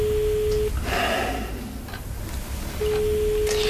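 Telephone ringing tone heard through a mobile phone's earpiece: a steady single-pitched beep about a second long, sounding twice about three seconds apart. The call is ringing out unanswered.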